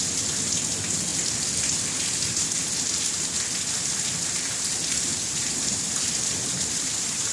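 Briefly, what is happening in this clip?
Thunderstorm: steady rain hissing.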